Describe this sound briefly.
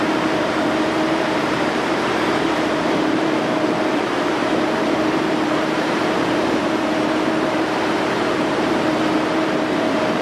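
Lovol 1006TANG six-cylinder gas engine of an 80 kVA biogas generator set running steadily under test, a constant drone with a steady hum through it.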